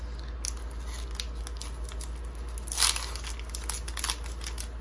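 Foil trading-card pack being torn and peeled open by hand: crinkling foil with small tearing crackles, one louder crackle about two and a half seconds in, over a steady low hum.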